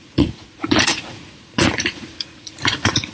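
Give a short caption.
Pens and pencils clicking and rattling against each other as a pencil case is rummaged through.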